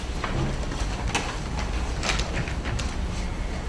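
Paper ballot slips rustling and being handled, with scattered light clicks and knocks.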